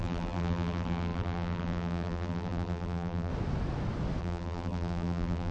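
Wind rushing over the camera microphone of a paraglider in flight: a steady low rumble of airflow.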